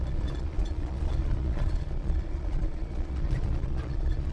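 Heavy truck's diesel engine running while the truck is driven, a steady low drone with no change in pitch.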